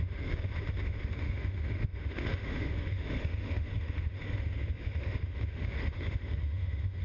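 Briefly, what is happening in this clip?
2020 Honda Africa Twin's 1084 cc parallel-twin engine running at a steady cruise on the road, mixed with heavy wind rush on the microphone.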